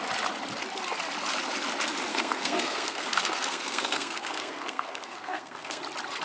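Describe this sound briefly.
Several puppies wading and scuffling in shallow water, splashing and sloshing it continuously.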